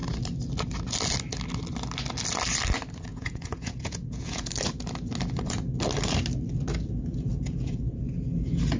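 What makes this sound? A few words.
card pack wrapper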